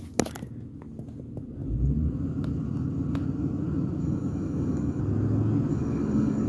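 Truck engine revved from idle to a held fast idle of about 1500 rpm: its pitch rises about one and a half seconds in, then holds steady and climbs a little more. A single sharp click sounds just before the revving.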